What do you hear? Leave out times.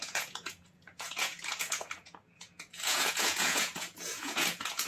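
Plastic bag of frozen sweet corn kernels crinkling and crunching as it is handled and cut open with a knife, in irregular bursts with short pauses.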